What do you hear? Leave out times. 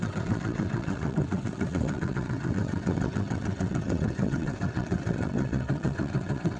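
A fishing boat's engine running steadily at low revs, a continuous low drone with a fine, even firing rhythm.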